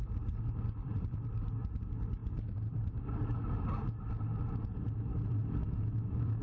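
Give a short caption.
Steady wind rumble on the microphone of a bike-mounted action camera moving at racing speed among a group of road cyclists, with road and tyre noise underneath.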